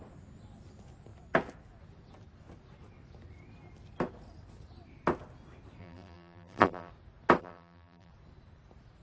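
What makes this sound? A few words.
chopping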